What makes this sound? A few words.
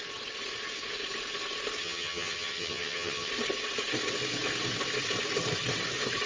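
cooking hiss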